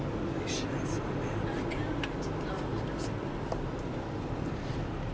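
Hyundai Accent's engine and tyre noise heard from inside the cabin, a steady low drone as the car climbs a steep mountain road under load, with a few faint ticks.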